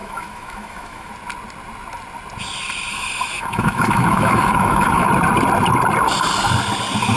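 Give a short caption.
Muffled water noise picked up by an underwater camera.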